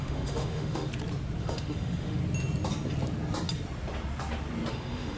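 Metal spoons and forks clinking against ceramic plates, a scattering of light clinks, over a steady low engine rumble from vehicles close by.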